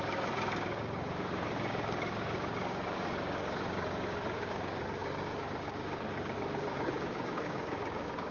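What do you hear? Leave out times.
A diesel tractor engine running steadily at idle.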